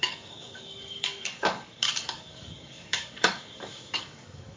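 Risen dough being kneaded by hand in a bowl: about ten irregular knocks and slaps as the dough is pressed and turned against the bowl.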